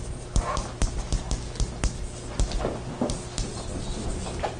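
Chalk writing on a blackboard: a run of sharp, irregular taps and short scratches as each stroke lands, thinning out after about three and a half seconds. A faint steady hum sits underneath.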